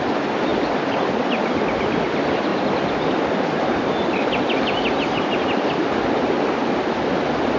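River water rushing steadily. Brief high chirps sound over it, with a quick run of about eight of them around four seconds in.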